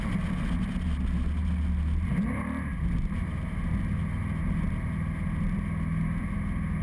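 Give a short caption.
Glastron Carlson CVX 20 jet boat running at speed, engine and water jet heard from on board with rushing spray.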